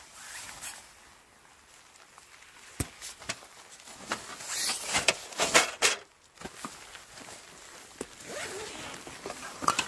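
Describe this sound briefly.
Camping gear being handled and set down inside a small nylon tent: rustling of fabric, a folded foam sleeping pad and a backpack being placed, with scattered knocks and clicks.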